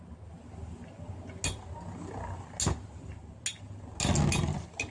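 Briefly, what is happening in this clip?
Two metal battle tops (Beyblades) spinning in a plastic stadium and clashing.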